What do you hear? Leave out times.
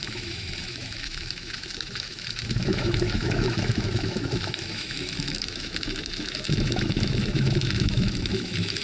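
Underwater scuba breathing.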